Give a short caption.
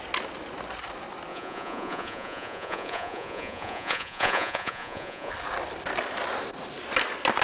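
Skateboard rolling on asphalt, with sharp clacks of the board.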